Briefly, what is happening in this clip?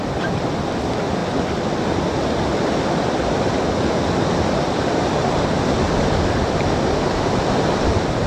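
Steady rush of river water flowing over a rapid, with wind buffeting the microphone.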